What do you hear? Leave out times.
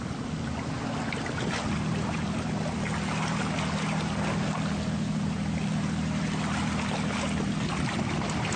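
Boat engine running with a steady low hum, with water splashing in repeated short surges.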